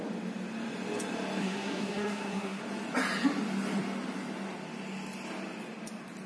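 A steady mechanical hum, with a short hissing burst about three seconds in and a few light clicks later.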